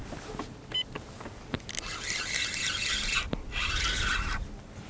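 Spinning reel being cranked to bring in line, a high gear whirr in two spells, one about two seconds in and a shorter one near four seconds, after a few light clicks.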